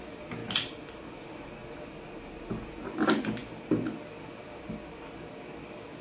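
Wooden clamps being handled and tightened onto a stack of glued plywood discs: several short knocks and clatters of wood and metal, the loudest a short clatter about three seconds in, over a steady low hum.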